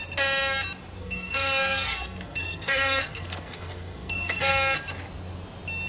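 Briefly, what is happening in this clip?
Impact wrench running the wheel bolts in, in a series of short pitched bursts.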